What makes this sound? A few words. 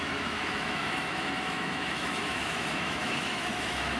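freight train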